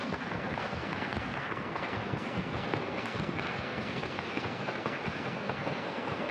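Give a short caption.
Hooves of a Colombian criollo filly in the trocha gait striking a wooden sound board in a fast, even, unbroken run, loud and steady.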